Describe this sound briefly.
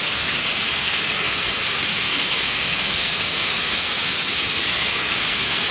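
Steady rush of water from a rocky mountain stream below a small waterfall.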